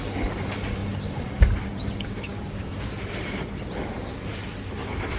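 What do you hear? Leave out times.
Birds chirping in short, quick rising calls over a low steady hum.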